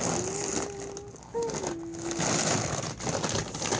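A plastic chip bag crinkling and rustling in irregular bursts as it is handled and lifted.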